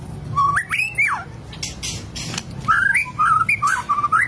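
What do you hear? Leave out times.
White-rumped shama singing continuously: a fast, varied run of whistled and chattering phrases, one after another.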